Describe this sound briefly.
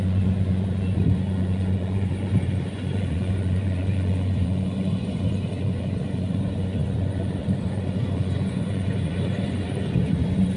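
Diesel engine of a crawler rice combine harvester running steadily as it cuts through ripe rice: a steady low hum.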